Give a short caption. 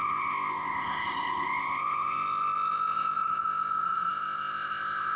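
Fire engine siren wailing.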